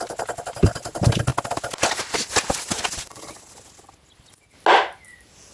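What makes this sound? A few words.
ball screw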